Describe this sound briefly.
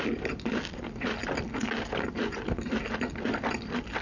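Close-miked eating of crispy fried food: a steady run of crunchy bites and chewing, with louder crackling crunches in bursts.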